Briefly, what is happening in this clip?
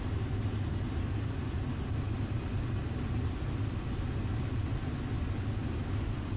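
Mazda CX-5 idling, heard from inside the cabin as a steady low rumble.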